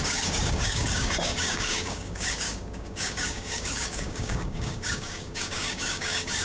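Small RC servos whirring in rapid short bursts, several a second, as the flight controller drives the rudder to counter the airplane being moved by hand; the yaw gain has just been raised to 100, so the rudder servo reacts hard.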